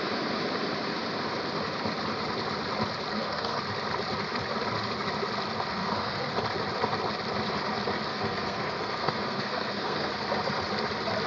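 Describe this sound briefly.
Water cascading down a stepped stone waterfall, making a steady rushing sound.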